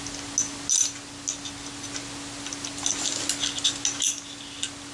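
Small, light metallic clicks and taps of tools and camera parts as the shutter release shaft and its spring are worked loose in a Kodak Retinette II. The loudest click comes about a second in, with a quick run of clicks a few seconds later, over a steady low hum.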